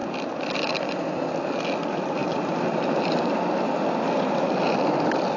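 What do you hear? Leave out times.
Skateboard wheels rolling over asphalt while a dog tows the board, a steady rumble.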